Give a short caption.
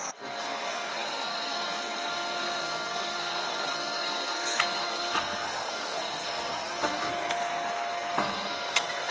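30-ton CNC busbar machine running with a steady hum, punching copper busbar.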